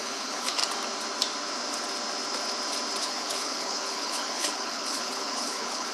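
A few faint light clicks of a plastic air filter cover being handled and pressed into place on a trimmer power head, over a steady background hiss.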